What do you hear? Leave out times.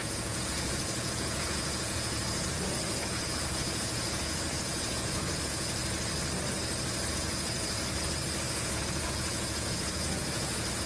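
Automatic inline piston filling and screw capping machine running on a lubricant-oil bottling line: a steady mechanical drone with a constant high whine and a low hum.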